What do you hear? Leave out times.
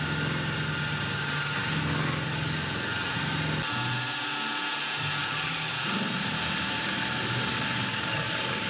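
GOLmatic milling machine running.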